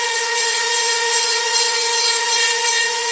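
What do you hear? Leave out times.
Dremel rotary tool running at a steady high whine while grinding down welds on steel, with a gritty grinding rasp under the whine.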